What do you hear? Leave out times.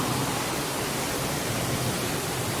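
Steady rain falling, an even hiss that swells gently now and then.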